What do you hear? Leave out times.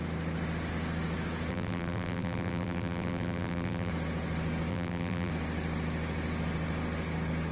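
Large band-saw mill running with a steady deep hum and a constant high hiss.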